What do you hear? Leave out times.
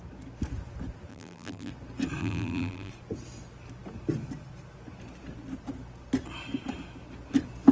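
Hands working on a gas furnace's inducer motor and pressure switch: scattered small clicks and rubs as parts and tubing are handled.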